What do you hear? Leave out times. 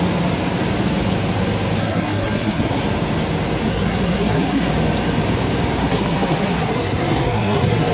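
Double-decker city bus on the move, heard from inside the upper-deck cabin: steady engine and road rumble with a low hum, and a faint high whine that rises and falls a few times.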